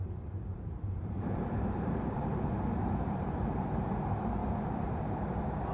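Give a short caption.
Cabin running noise of an H5-series Shinkansen train at speed.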